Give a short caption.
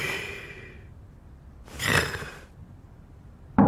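A sleeping man's breathing.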